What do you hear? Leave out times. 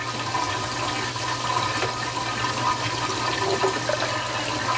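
Steady flow of water running through reef aquarium plumbing, with a low steady hum underneath.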